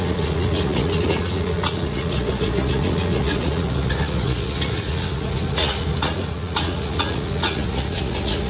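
Egg sizzling in hot oil in a wok while a metal wok spatula stirs and scrapes it, with frequent sharp clicks and taps of the spatula against the wok, most of them in the second half. A steady low hum runs underneath.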